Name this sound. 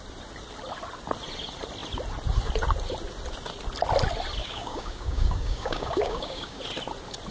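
water splashing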